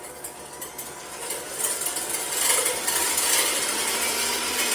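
Electric hand mixer running, its beaters whipping cream in a stainless-steel bowl, steady and getting louder about two seconds in. Near the end the motor is switched off and its pitch falls as it winds down.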